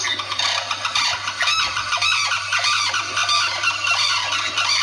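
Birds calling: many short, overlapping high calls rising and falling in pitch, going on without a break.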